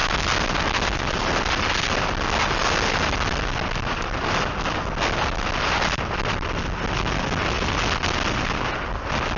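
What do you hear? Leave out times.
Strong storm wind buffeting the microphone, loud and continuous, over heavy surf breaking on a rocky shore.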